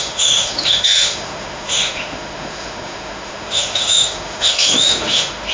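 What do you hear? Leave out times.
Rosy-faced lovebird giving runs of high, squeaky chirps, in about six bursts separated by short pauses.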